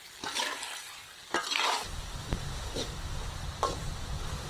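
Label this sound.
frying food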